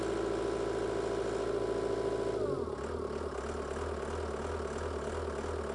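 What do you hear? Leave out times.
Takeuchi tracked skid steer's diesel engine running close by.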